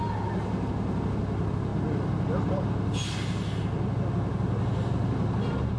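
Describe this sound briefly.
City bus engine idling at the curb, with two sharp hisses of air released from its air brakes.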